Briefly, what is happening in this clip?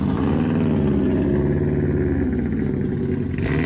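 A 1998 Subaru Forester race car's flat-four engine running at low revs as the car rolls slowly, its pitch wavering slightly, with a few sharp clicks over the top.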